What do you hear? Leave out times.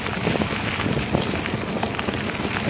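Tyres rolling and crackling over a loose gravel dirt track, with wind rushing over the microphone. A few sharp knocks from bumps break the steady noise.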